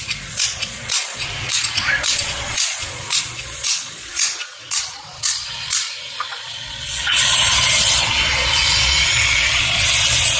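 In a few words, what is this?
metal tapping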